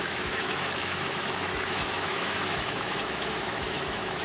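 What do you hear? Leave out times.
Starch-coated diced chicken thigh frying in a wok of hot oil: a loud, steady sizzle as the pieces par-fry, stirred with chopsticks.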